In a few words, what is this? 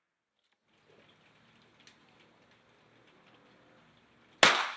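pistol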